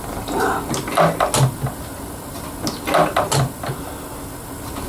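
A few light, sharp clicks from hand work on a motorcycle's front brake while bleeding the brake fluid, at the brake lever and the caliper bleed nipple. They come in two pairs about two seconds apart, a louder click followed by a softer one.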